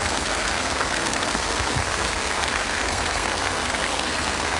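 Paella simmering in a wide iron pan, with a steady sizzling and bubbling hiss as the rice and langoustines cook in the steam.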